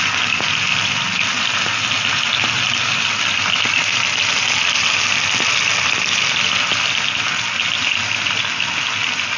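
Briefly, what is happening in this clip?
Two whole tilapia shallow-frying in a little oil on a nonstick tawa: a steady sizzle with fine crackling of spitting oil and a few sharp ticks.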